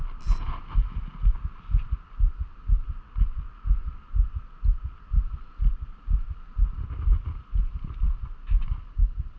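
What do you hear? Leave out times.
Wind buffeting the microphone in irregular low thumps over a steady background noise.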